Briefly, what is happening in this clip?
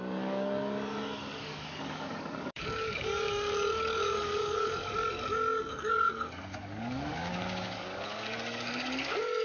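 Sports car engines accelerating hard away, the pitch climbing through the gears with a sharp drop at an upshift.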